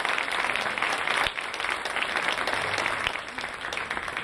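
Large audience applauding, the clapping dense at first and dying down near the end.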